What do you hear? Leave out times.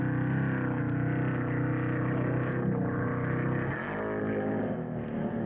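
Can-Am ATV engines running under load through deep water, with water splashing.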